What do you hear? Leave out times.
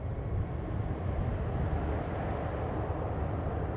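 Boeing 737-800's CFM56-7B jet engines at takeoff power, heard from behind during the takeoff roll.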